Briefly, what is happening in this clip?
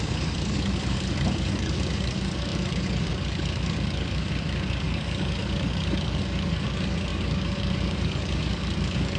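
A JCB tracked excavator's diesel engine running steadily with a low, even throb.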